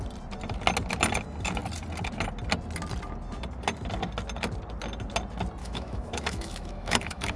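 Keys jangling and sharp metal clicks as a padlock is unlocked and taken off the latch of a trailer door, over a steady low hum.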